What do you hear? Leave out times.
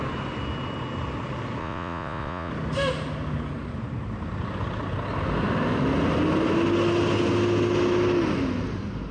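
Fire engine pulling out, its engine revving.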